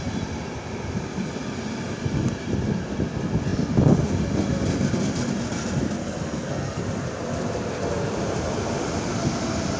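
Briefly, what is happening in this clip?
Passenger train passing close by: the coaches' wheels rumble and clatter over the rails.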